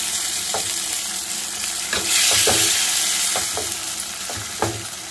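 Onion and tomato sizzling in oil in a pan on low flame while a spoon mashes and stirs them, knocking against the pan about six times. The sizzle swells for about a second near the middle.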